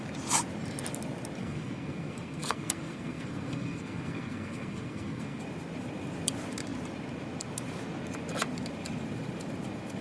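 Screwdriver working the small T-screws on an AVM freewheeling hub cap, snugging them down by hand: a handful of sharp, irregularly spaced metallic clicks from the tip and screw heads.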